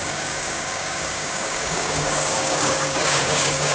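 Eurofine electric high-pressure washer running, its motor and pump humming steadily while the gun sprays a hissing jet of water onto a car's panels and wheel. The spray noise grows a little louder and brighter in the second half.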